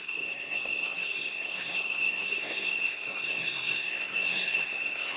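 Steady high-pitched insect chorus, several tones droning together without a break.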